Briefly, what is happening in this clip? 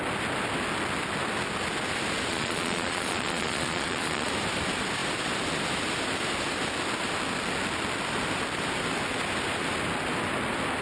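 Steady rush of wind over a camera riding on a model airplane in flight.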